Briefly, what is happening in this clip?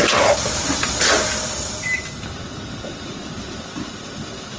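A spoon stirring and knocking against a large plastic mixing bowl while a vegetable dressing is mixed by hand.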